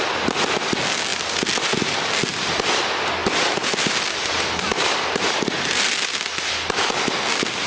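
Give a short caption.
Aerial fireworks going off in a dense, unbroken barrage of sharp bangs and crackling.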